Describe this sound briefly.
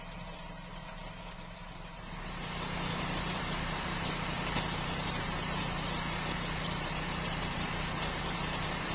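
Ready-mix concrete mixer truck's diesel engine running at idle.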